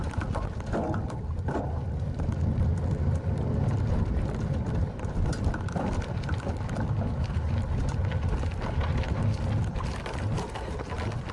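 Trek 920 gravel bike riding along a dirt trail: tyres crunching over dirt and loose gravel, with many small rattles and clicks from the bike. A heavy, steady wind rumble sits on the handlebar-mounted microphone.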